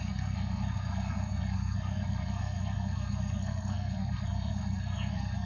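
Backhoe loader's diesel engine running steadily at low speed, a low even rumble with no revving.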